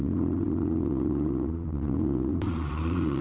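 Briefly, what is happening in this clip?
ATV engine running under changing throttle, its pitch rising and falling, easing off briefly a couple of times.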